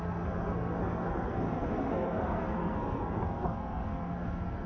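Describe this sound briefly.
Street traffic noise: a car goes by.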